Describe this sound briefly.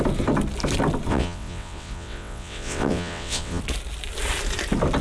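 Irregular metallic clicks, scrapes and knocks as the heavy rear final drive unit of a shaft-drive Honda Deauville 650 is pushed and twisted against the drive shaft splines, with a few sharper knocks. The splines are not engaging.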